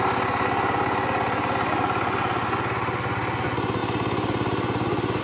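Two-wheel power tiller's engine running steadily with a rapid, even firing beat as the machine pulls its cage wheels through a flooded rice paddy.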